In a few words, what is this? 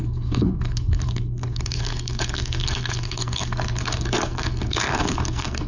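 foil wrapper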